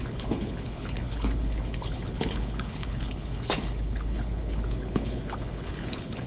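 Water dripping and trickling into a dark puddle: scattered separate drips over a low, steady drone.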